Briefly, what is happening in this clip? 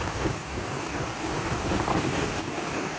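Strong wind buffeting the microphone over the steady rush of a rough sea.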